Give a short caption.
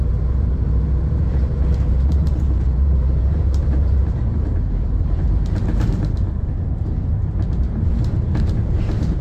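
Scania N230UD double-decker bus heard from inside on the upper deck while under way: a low diesel engine drone with road noise.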